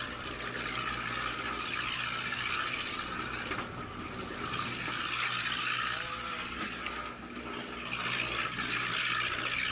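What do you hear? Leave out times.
Steady rush of sea water and wind along a fishing boat's hull over the low, even hum of the boat's engine running.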